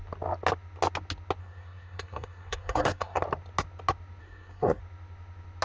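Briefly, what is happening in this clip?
Makeup items clicking and clattering as they are rummaged through while searching for an eyeliner pencil.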